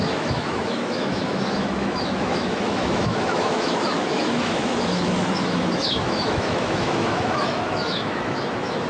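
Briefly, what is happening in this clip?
Steady seaside ambience, a hiss of sea and wind.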